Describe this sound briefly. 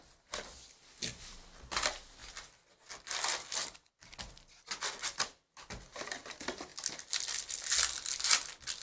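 Wrapping and card packs of a hockey card hobby box being torn open by hand, with irregular crinkling and tearing rustles.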